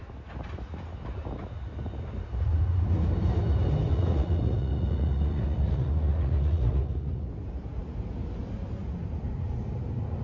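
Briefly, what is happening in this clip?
Hiroden streetcars running on street track.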